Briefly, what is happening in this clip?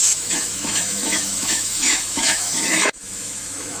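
Sliced onions and tomatoes frying in oil in a steel pan, sizzling, while a steel ladle stirs them with sharp taps and scrapes on the pan.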